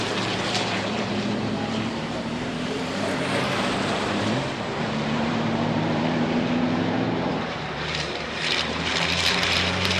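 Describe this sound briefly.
Racing trucks' turbodiesel engines running hard on track, their note rising and falling repeatedly as they accelerate and lift through the corners.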